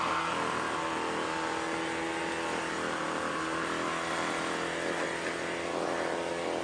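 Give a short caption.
A small engine or power tool running steadily at a fixed speed.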